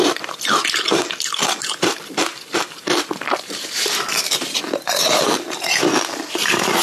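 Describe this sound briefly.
Frozen ice blocks being bitten and chewed.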